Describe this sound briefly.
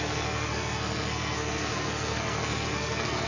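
Mobile car shell baler's hydraulic power unit running steadily, a low even drone, as its grab arm lifts a scrapped car body into the baling chamber.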